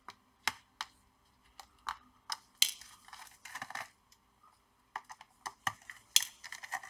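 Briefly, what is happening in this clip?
Precision screwdriver undoing the small screws of a laptop's bottom cover: bursts of rapid clicking and light metallic clinks, one after another.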